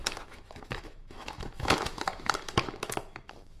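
Irregular crinkling and rustling of flour packaging as a quarter cup of oat flour is scooped out and added to the mixing bowl.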